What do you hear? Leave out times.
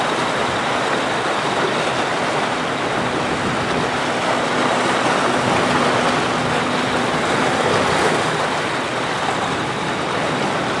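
Waves washing on the shore as a steady rushing that swells slightly.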